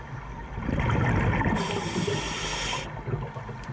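A scuba diver's breath through the regulator, heard underwater: a burst of exhaled bubbles rumbling up about a second in, then a hiss of about a second as the next breath is drawn through the demand valve.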